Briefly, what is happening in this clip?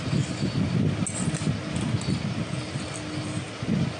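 Steel serving spoon clinking and scraping against steel bowls and plates while fried okra and potato are served, a few sharp clinks over a steady low rumble.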